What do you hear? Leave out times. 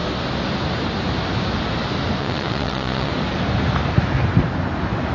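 Avalanche of snow and ice chunks flowing down a gully: a continuous, steady rushing noise.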